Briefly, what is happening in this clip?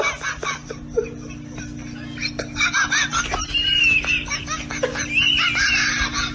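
Kittens mewing in short, high squeaks over a faint steady hum.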